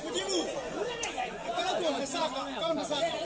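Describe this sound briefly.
Several people talking over one another in lively chatter, with a few sharp clicks or taps heard among the voices.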